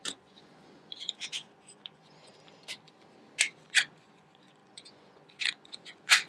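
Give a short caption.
Scattered small plastic clicks and taps as the lid is worked off a two-AA battery holder and AA batteries are pressed into it.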